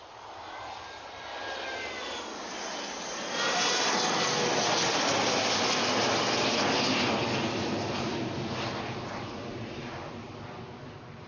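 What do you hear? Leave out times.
Embraer E170 jet's twin CF34 turbofans at go-around power as the jet passes low overhead and climbs away.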